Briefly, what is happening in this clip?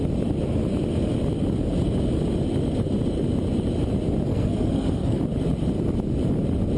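Motorcycle engine running as the bike is ridden along a dirt track, heard through a helmet-mounted camera.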